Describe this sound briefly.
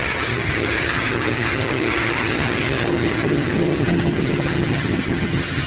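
A car driving through floodwater, its tyres churning and spraying the water in a steady rushing wash, with wind buffeting the microphone.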